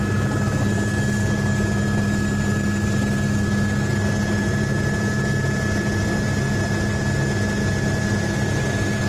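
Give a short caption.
Helicopter engine and rotor noise heard from inside the cabin in level flight: loud and steady, with a low drone and a thin high whine over it.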